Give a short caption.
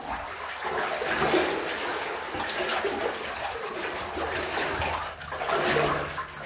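Wellington boots wading through deep water, splashing and sloshing with each stride.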